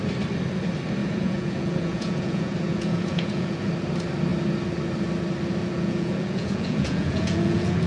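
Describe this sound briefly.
Scania Citywide 12 LF CNG city bus heard from inside the passenger cabin while driving: a drivetrain whine falls in pitch and holds steady.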